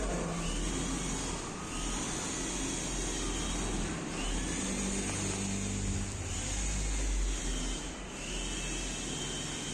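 Road traffic heard through the flat's window: a steady low rumble with the wavering hum of passing vehicle engines.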